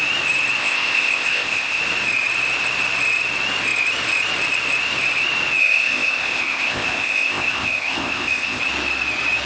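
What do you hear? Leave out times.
Supercharged 441 cubic-inch LSX V8 idling steadily, with the belt-driven ProCharger F-1R supercharger whining at one high, steady pitch over the engine's low hum.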